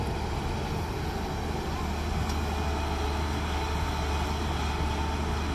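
Diesel engine of a Hyundai 210 crawler excavator running steadily with a low hum while the machine works, swinging its boom and upper body away from the dump truck.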